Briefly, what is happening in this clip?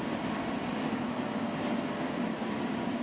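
Automatic cut-to-length line for stainless and galvanised steel sheet running: a steady mechanical noise with a low hum as the sheet feeds through the rollers and along the conveyor.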